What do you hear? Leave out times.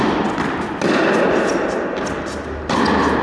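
Tennis rallies.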